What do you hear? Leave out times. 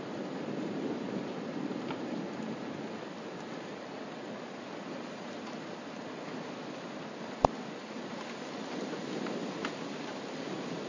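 Steady rain falling during a thunderstorm.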